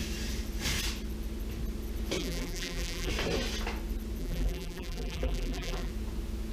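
A few short scrapes and rustles of a piece of drywall being handled, over a steady low hum.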